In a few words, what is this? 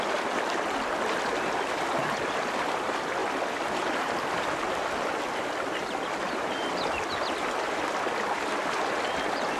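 stream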